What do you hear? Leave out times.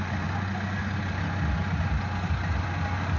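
Dump truck's diesel engine idling steadily close by, a low even hum.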